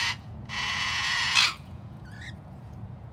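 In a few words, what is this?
animal call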